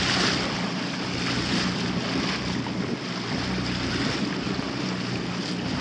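Wind buffeting the microphone and water washing around a small sailboat, over a steady low hum.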